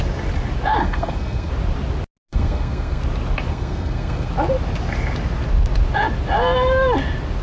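A dog whines: a short, falling whine about half a second in, then a longer, steady, high-pitched whine near the end.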